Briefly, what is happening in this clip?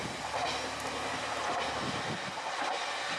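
Two-car KiHa 47 diesel railcar passing through a station without stopping.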